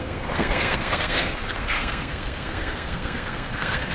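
Soft, uneven scrubbing of a cloth wiping the freshly lapped valve seat inside the port of a VW air-cooled cylinder head, swelling about a second in and again near the end.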